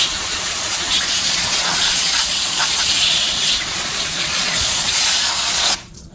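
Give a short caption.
Garden hose spray nozzle hissing as a jet of water washes the slime coat off a flounder on a cutting board.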